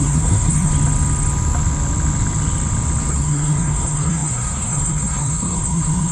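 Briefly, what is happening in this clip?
Steady high-pitched drone of singing insects.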